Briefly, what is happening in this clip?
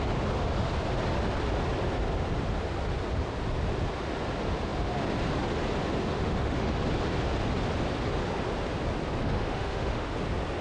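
Ocean surf washing continuously onto the beach, with wind buffeting the microphone.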